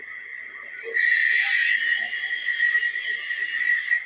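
Metal lathe cutting into a motorcycle wheel hub: a steady high whine, with a hissing scrape of the cutting tool that starts sharply about a second in and stops about three seconds later.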